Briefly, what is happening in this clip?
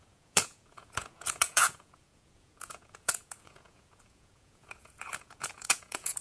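Fingers picking and peeling plastic wrapping and a sticky security strip off a DVD case.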